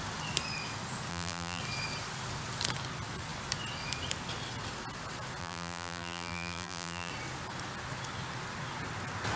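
Small wood campfire burning with a few sharp crackling pops, while birds chirp in short, repeated calls in the background.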